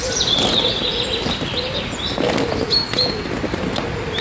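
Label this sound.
birds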